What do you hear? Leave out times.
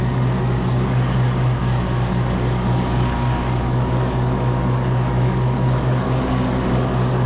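Stand-on commercial mower's engine running steadily at a constant speed, heard close up from the operator's platform.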